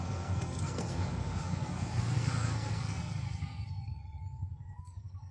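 A passing motor vehicle's engine, loud at first and then fading away over the last few seconds.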